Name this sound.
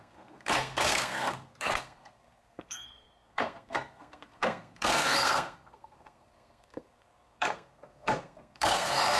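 power tool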